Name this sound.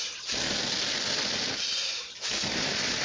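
blowing air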